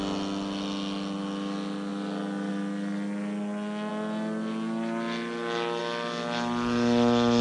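The DLE 120cc twin-cylinder two-stroke gas engine of a 105-inch Slick 580 RC aerobatic plane, running steadily in flight with a propeller drone. Its pitch drifts slightly, and it grows louder about six and a half seconds in.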